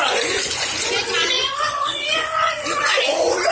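Indistinct voices of children and adults talking and calling out, with children playing in the pool.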